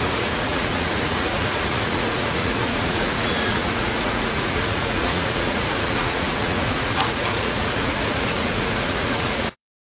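A steady, even rushing hiss with a few faint clicks, cutting off abruptly to silence about nine seconds in.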